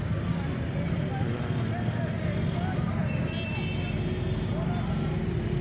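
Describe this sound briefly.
Road traffic: a steady rumble of truck and motorcycle engines going past on a busy main road, with voices in the background.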